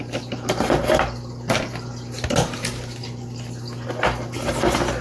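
Pairs of scissors clinking against a tin can and each other as they are put into it: about half a dozen separate sharp clinks and knocks, spread out with pauses between.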